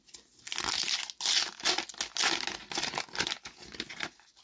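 A Panini trading-card pack being torn open and its wrapper crinkled. A run of crackling rips and crinkles starts about a second in, is loudest around the middle, and stops shortly before the end.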